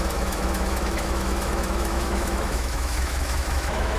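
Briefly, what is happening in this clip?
Vintage Fordson tractor's four-cylinder engine running steadily with a low, even beat as it drives the cable winch.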